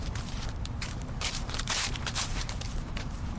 Appleton, WI, USA - Walk Between Con and Hiett
: The sound of crunchy leaves walking from the Con to Hiett, cutting along Main Hall Green.